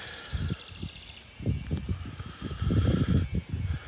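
Wind buffeting a handheld phone microphone in uneven gusts, loudest about three seconds in. Over it, a bird sings a quick run of high notes in the first second or so.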